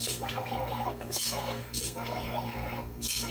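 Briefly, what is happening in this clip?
Pen plotter running: its stepper motors hum steadily while the pen carriage travels.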